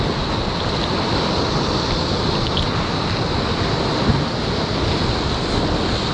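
Rough sea surging and breaking through a narrow rocky gully: a steady wash of surf, with wind buffeting the microphone.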